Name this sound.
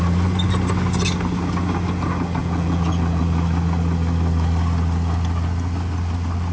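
bulldozer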